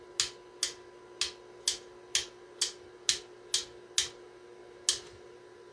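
The mic/echo switch on a Super Star T747 microphone test center being clicked back and forth over and over, about two sharp clicks a second, ending with one last click about five seconds in. A faint steady hum runs underneath.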